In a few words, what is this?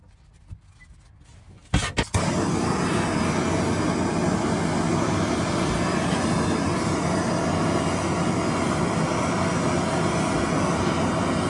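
gas torch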